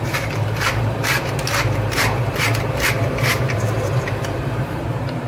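Hand-twisted pepper mill grinding peppercorns: a run of dry, gritty rasping strokes, a little over two a second, over a steady low hum.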